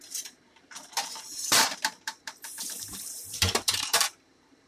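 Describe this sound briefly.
Metal kitchenware clattering and clinking.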